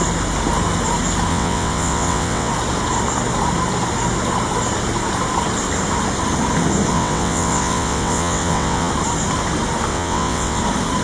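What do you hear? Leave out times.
Steady ambient hiss with a faint, continuous high-pitched tone running through it; no distinct bird calls stand out.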